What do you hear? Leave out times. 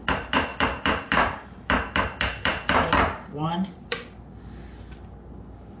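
Plastic measuring spoon tapping and scraping against a glass bowl while mustard is spooned in: a single sharp knock.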